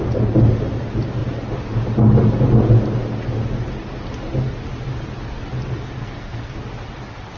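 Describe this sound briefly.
Steady rain falling.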